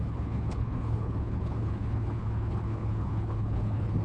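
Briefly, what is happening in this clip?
1981 Dodge Ram D-150's 360 (5.9 L) V8 with headers and a Flowmaster two-chamber muffler, running steadily as the truck drives, heard from inside the cab.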